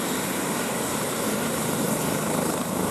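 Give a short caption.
An Airbus H135 (EC135) twin-turbine helicopter runs on the ground with its main rotor turning.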